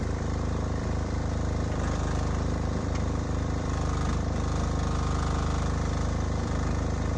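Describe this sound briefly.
HT08 mini excavator's engine running steadily, with a higher whine that comes and goes several times as the machine works.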